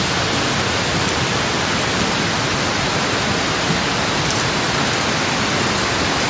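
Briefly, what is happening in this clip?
Steady rushing of river water, an even hiss throughout.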